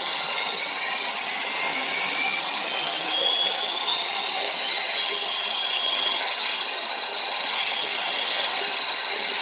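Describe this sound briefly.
CNC stone router's spindle motor spinning up.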